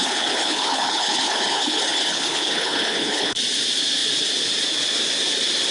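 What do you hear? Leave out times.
Insects in the forest droning steadily at a high pitch.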